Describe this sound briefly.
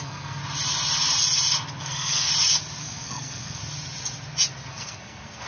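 Oxy-fuel cutting torch hissing as it cuts rusted steel of a van chassis, with crackling and popping at the cut.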